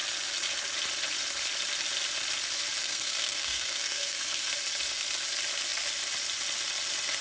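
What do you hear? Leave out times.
Marinated chicken pieces sizzling as they sear in hot oil in a cast-iron skillet, more pieces laid in one after another.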